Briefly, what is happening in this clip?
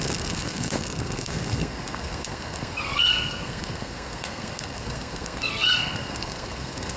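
Campfire crackling quietly with a few sharp pops.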